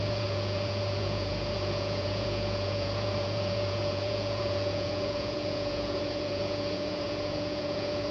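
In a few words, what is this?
washing machine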